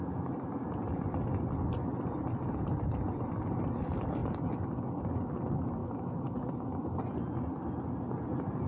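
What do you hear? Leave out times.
Steady rolling and wind noise of a bicycle ride on a road.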